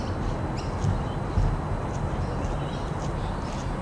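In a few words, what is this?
bird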